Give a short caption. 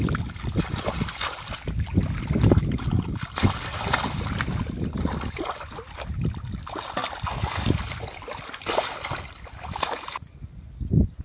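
Hands splashing and sloshing in shallow muddy paddy water, groping for fish.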